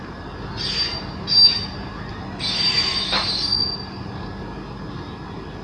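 Indian Railways LHB passenger coaches rolling slowly out of the station, over a steady low rumble. Their wheels give out high-pitched squeals: a short one about half a second in, a sharp one soon after, and a longer one around two and a half to three and a half seconds in.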